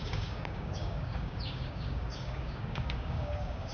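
Cats eating dry kibble from plastic bowls, with a few sharp crunches or clicks, while birds chirp in the background over a steady low rumble.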